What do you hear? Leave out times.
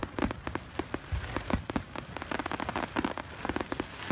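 Zambelli aerial fireworks display.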